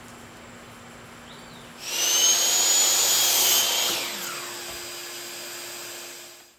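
An electric woodworking saw starts about two seconds in and cuts a board to length, its motor running with a steady high whine. The sound eases after a couple of seconds, runs on more quietly, and stops shortly before the end.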